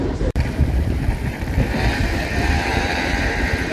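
Outdoor ambience with a steady low rumble, broken by a brief dropout about half a second in.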